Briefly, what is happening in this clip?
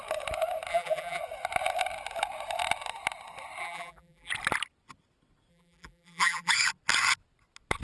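Underwater sound heard through a GoPro's waterproof housing as it is pulled through the lake.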